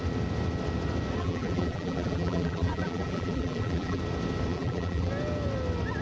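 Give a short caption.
Helicopter engine and rotor noise heard inside the cabin: a steady, loud drone with a steady high whine over it.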